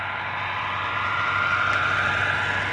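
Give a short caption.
HO scale model freight train rolling past, led by an Athearn Genesis CSX EMD SD70ACe model locomotive: a steady running hum.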